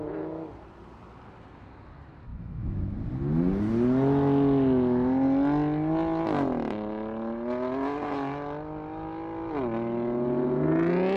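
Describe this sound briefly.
Single-turbo BMW 335i's N54 straight-six accelerating hard through the gears of its dual-clutch gearbox, out of a 3.5-inch single exhaust: the engine note climbs steeply and drops back at each quick upshift, again and again.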